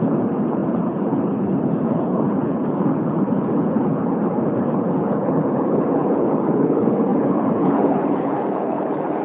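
A 2024 Ford Mustang GT's 5.0-litre V8 cruising at a steady speed: a steady drone of engine and road noise that eases a little near the end.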